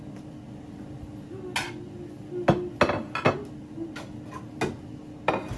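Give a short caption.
Dishes and cutlery clinking and knocking: two single knocks.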